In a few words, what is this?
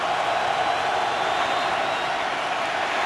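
crowd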